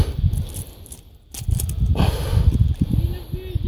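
Irregular low rumble and rustling noise with a brief lull about one and a half seconds in, and a faint steady hum near the end.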